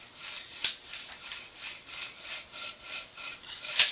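Sewer inspection camera's push cable being drawn back out of the pipe, making a quick run of rubbing strokes, about three a second. There is a louder scrape a little under a second in and again near the end.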